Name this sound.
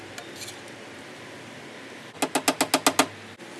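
spray can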